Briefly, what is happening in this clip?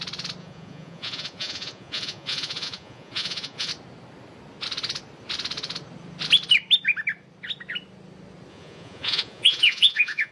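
Stripe-throated bulbul calling: a series of short, harsh 'rik' notes, mostly in pairs, aimed aggressively at another bulbul.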